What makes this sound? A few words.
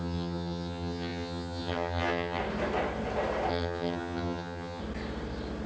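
barn gate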